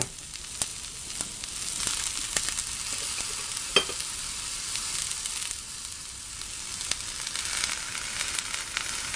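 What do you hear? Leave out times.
Bean sprouts, cabbage and onion sizzling on a hot black iron griddle plate: a steady frying hiss, with a few sharp clicks and knocks scattered through it.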